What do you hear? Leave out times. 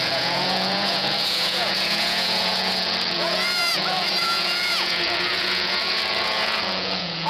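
Autocross race cars' engines at full throttle on a dirt track, the pitch climbing and dropping again and again as they accelerate, shift and brake for the corners, with more than one car audible at once.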